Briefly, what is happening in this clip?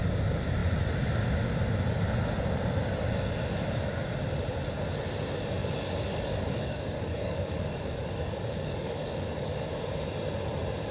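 Aircraft engines running.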